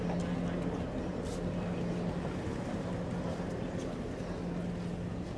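A motor vehicle's engine idling, a steady low hum that holds one pitch throughout.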